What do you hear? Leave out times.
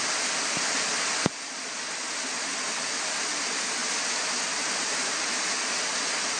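Waterfall pouring down a narrow rock cleft into a rocky pool: a steady rushing hiss.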